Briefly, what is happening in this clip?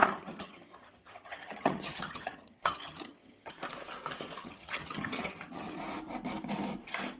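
Cardboard product packaging handled and unpacked by hand: box flaps and inner cardboard trays rustling, scraping and tapping in irregular short clicks.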